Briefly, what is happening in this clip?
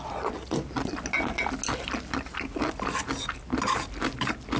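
Close-miked chewing of jjajang rice and Korean side dishes: wet mouth sounds and crunching in quick irregular strokes.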